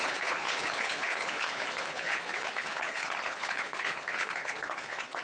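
Audience applauding, the clapping gradually thinning and fading away.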